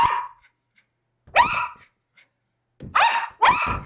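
Small black-and-white dog barking in excitement at play with a ball: four short, sharp barks, one at the start, one about one and a half seconds in, and two in quick succession near the end.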